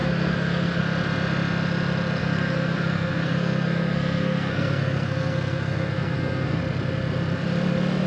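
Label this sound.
motorcycle engine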